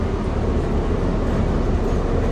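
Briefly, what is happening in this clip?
Interior running sound of a Mercedes-Benz Citaro O530G articulated bus under way.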